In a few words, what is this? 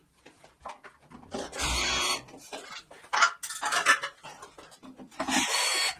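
cordless drill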